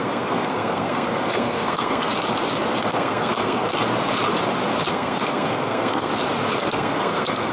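Hand screwdriver driving a sheet-metal screw into a cab-corner patch panel: a run of small, irregular clicks and scrapes of metal on metal, several a second, over a steady hiss.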